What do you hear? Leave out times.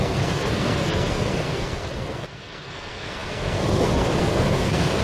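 Sea waves breaking and washing over a pebble beach, in two surges.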